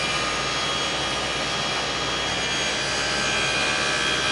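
SawStop cabinet table saw running and ripping a narrow strip of 3/4-inch plywood: a steady, loud blade-and-motor whine with several high steady tones.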